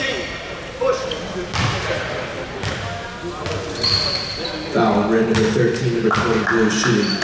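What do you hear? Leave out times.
Basketball shoes squeaking on a hardwood gym floor and a few sharp knocks as players shuffle into free-throw positions.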